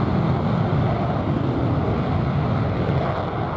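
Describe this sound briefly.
F-4EJ Kai Phantom jet fighters' twin J79 turbojets at takeoff power during the takeoff roll.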